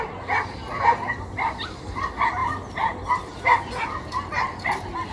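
A dog barking over and over in short, quick barks, about two to three a second.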